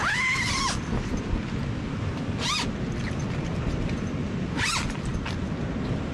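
Tent door zipper being pulled open in three strokes: one longer pull right at the start, then two short pulls about two seconds apart.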